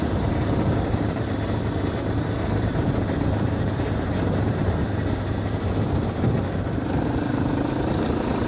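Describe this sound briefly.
Yamaha Warrior quad's engine running steadily as it cruises a dirt road, under rough noise from the tyres and wind.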